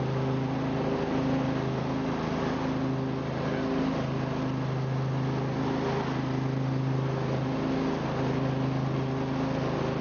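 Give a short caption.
A 2005 Husqvarna lawn tractor's 24 hp Briggs & Stratton V-twin engine running steadily at a constant speed while the tractor mows.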